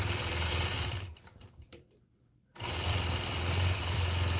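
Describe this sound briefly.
Quilting machine stitching in stop-and-go runs: two short runs early.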